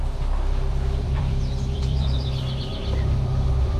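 Low wind rumble buffeting the microphone outdoors. A bird gives a quick run of high chirps about two seconds in.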